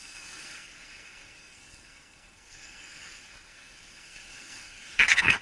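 Small waves washing up on a pebble shore, a soft hiss that swells and fades every second or two. About four and a half seconds in, a sudden loud burst of rough noise with several sharp cracks hits close to the microphone.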